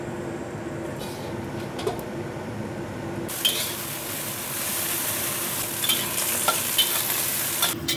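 Vegetables stir-frying in a wok: hot oil sizzling while a spatula scrapes and clicks against the pan. The sizzle becomes louder and brighter about three and a half seconds in, over a steady low hum.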